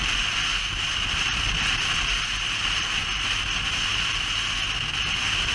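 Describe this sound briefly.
Motorcycle on the move.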